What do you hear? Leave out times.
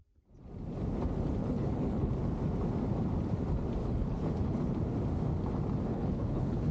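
Steady wind rush and low rumble on an outside-mounted camera's microphone as a 4x4 drives along a dirt track.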